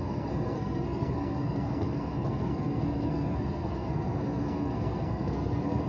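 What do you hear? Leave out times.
Steady road noise of a car cruising on a highway, heard from inside: tyres running on asphalt and the engine under way, with a steady low hum.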